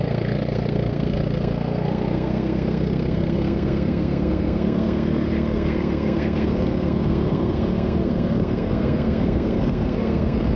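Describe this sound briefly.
RiMO go-kart's engine heard from on board, running hard for the whole lap section, its pitch rising and falling as the kart accelerates out of corners and eases off into them.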